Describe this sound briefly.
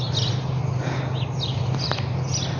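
Songbirds chirping, many short high calls over and over, above a steady low hum.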